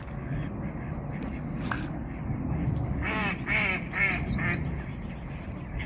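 Waterfowl calling, a quick run of four nasal calls about three and a half seconds in, over a steady low rumble.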